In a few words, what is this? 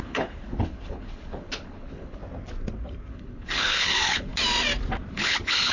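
cordless drill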